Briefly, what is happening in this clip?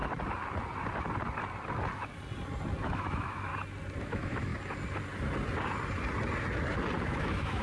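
Wind buffeting a phone's microphone on a moving motorbike, with a steady rush of road and vehicle noise.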